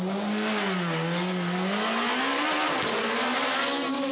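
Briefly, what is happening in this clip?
Rally car engine at high revs.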